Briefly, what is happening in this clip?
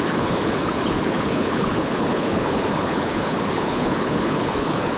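Steady rushing of river water flowing past.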